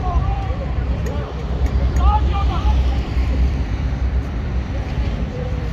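Shouted calls from people on a football pitch: one at the start and a short one about two seconds in, over a steady low rumble.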